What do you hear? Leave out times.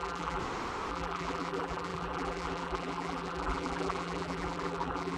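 Ocean surf breaking and washing over rocks below a cliff, a steady rushing hiss, with wind buffeting the microphone.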